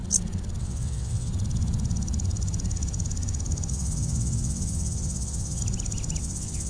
I placed the microphones in low bushes, 30 cm. Altitude 1548 m.
Lom Uši Pro, MixPreII
Slovenija, 2 July 2022